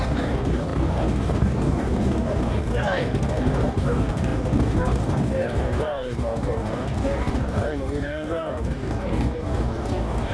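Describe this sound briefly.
Car engines running with a steady low rumble under crowd chatter.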